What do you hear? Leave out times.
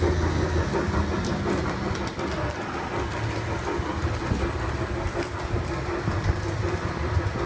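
G-scale model steam locomotive running steadily along its track, its electric drive humming and its wheels rolling on the rails.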